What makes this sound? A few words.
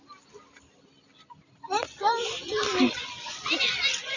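children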